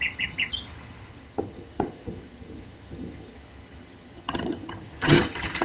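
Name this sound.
eggs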